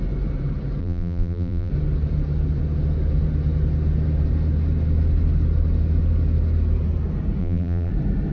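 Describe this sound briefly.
Road and engine noise inside a moving car: a steady low rumble.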